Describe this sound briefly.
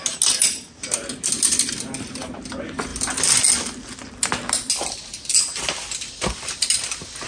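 Climbing hardware, metal carabiners and quickdraws, clinking and jingling lightly in scattered taps as it is handled.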